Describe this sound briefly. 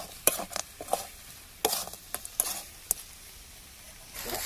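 Metal spatula scraping and knocking against a metal kadai while chicken curry is stirred and fried, in irregular strokes.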